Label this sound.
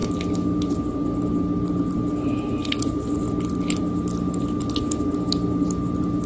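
pasta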